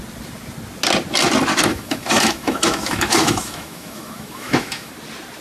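VHS cassette pushed into a VCR, with a quick run of plastic clatters and clunks as the deck's loading mechanism takes the tape in, then two single clicks about a second apart.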